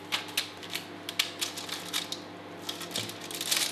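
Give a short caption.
Metal spoons knocking and scraping against a ceramic bowl and baking dish as a sticky chocolate and puffed-rice mixture is scooped out and spread.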